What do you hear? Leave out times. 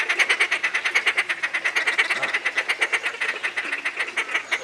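Several Inca terns calling without pause: a dense, rapid chattering, loud and continuous.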